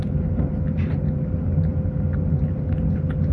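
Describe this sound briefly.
A cat eating soft food of chopped carrot and bonito flakes from a ceramic bowl: small, irregular clicks and smacks of chewing and lapping throughout. A steady low hum runs underneath.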